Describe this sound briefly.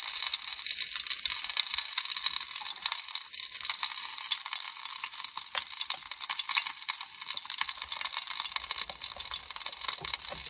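Pan sizzling on a portable gas stove: a steady, dense crackling hiss.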